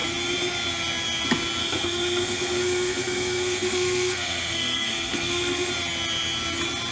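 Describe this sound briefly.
Electric food slicer's motor and spinning blade running with a steady hum, dipping briefly in pitch a few times, with scattered light clicks.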